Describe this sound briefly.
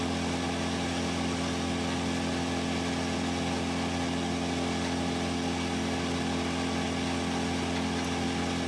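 A Stihl chainsaw running at high revs.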